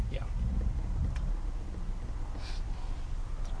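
Low, steady rumble of a pickup truck creeping forward at walking pace while towing an Airstream travel trailer through a turn, heard from the truck's exterior with some wind on the microphone.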